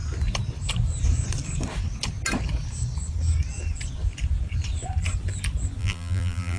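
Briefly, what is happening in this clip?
Eating blue crab: chewing, with many small clicks and crunches of crab shell being bitten and picked apart over a low rumble.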